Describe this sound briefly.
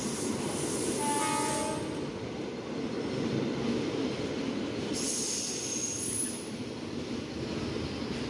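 Express train coaches running through a station alongside the platform: a steady rumble of wheels on rail, with brief high squeals coming and going.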